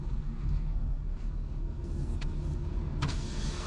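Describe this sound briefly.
Renault Clio V's 1.0 TCe three-cylinder petrol engine and tyres droning low and steady inside the cabin while driving in town.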